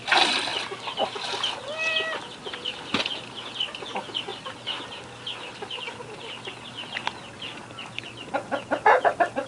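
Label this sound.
hand milking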